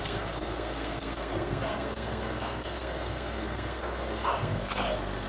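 Freshly added chopped onions sizzling steadily in hot oil with cumin seeds, a continuous crackling fry.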